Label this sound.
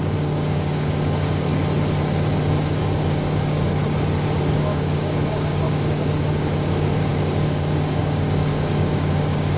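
aircraft engine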